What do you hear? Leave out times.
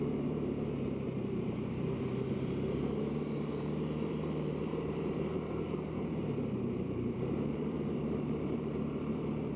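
Motorcycle engine running under way, its pitch shifting up and down several times with the riding speed, over steady road and wind noise.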